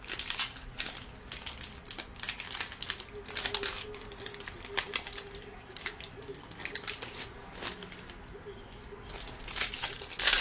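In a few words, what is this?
card pack wrapper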